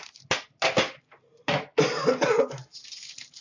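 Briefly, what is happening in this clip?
Foil trading-card pack wrapper crinkling and tearing as the pack is opened and the cards are pulled out.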